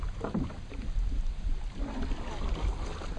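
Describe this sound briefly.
Wind buffeting the microphone of a camera on a moving canoe, an uneven low rumble.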